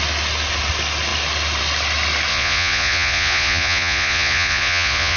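Pond fountains splashing steadily, a continuous rush of falling water, with a steady low hum underneath.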